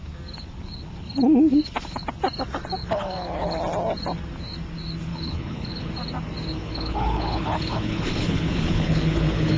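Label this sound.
cricket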